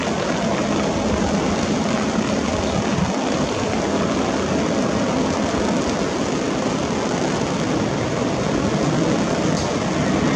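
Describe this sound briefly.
Airbus A321-200 jet airliner on final approach with its landing gear down.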